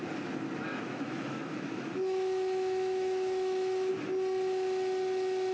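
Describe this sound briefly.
Train running along the rails.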